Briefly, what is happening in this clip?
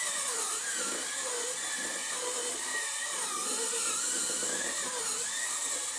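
Electric mixer beating butter for cookie dough, its motor pitch wavering as the beaters work through the bowl.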